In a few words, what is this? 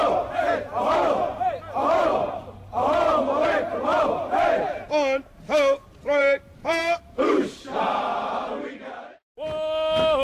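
cadence chant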